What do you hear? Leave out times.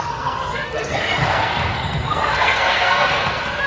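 Indoor volleyball rallies: repeated slaps of the ball being dug, set and hit, with players calling and shouting between contacts, echoing in a gymnasium.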